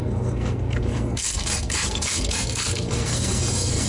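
Paper towels being handled, with a run of short scratchy rubbing and rustling strokes starting about one and a half seconds in, over a low steady hum.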